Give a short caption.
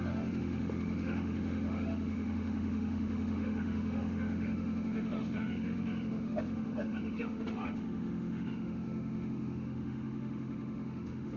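Engine of a vintage John Deere 40 self-propelled combine running steadily at a constant speed, loud and even throughout.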